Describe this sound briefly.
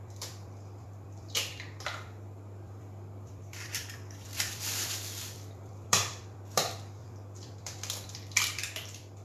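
Raw eggs cracked one after another and broken open by hand over a plastic mixing bowl: sharp cracks of shell.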